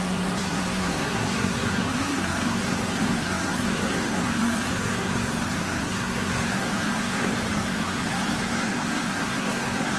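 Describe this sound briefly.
1965 Lawn-Boy model 5233's two-stroke engine running steadily after a rebuild with a new cylinder and piston.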